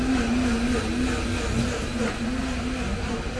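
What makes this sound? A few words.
street market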